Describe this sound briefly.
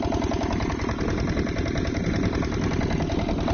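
Shakti Bharat 8 hp single-cylinder diesel engine running steadily at a fast, even chug. It is driving a water pump set.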